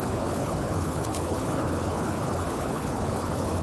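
A steady low rumble and hiss with no speech: the background noise of the lecture recording in a pause between sentences, with a faint click about a second in.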